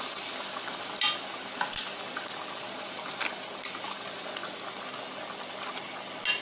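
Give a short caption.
Sweet potato fries deep-frying in a small pot of oil.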